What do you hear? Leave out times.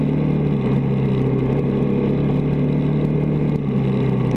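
Dirt bike engine running at riding speed.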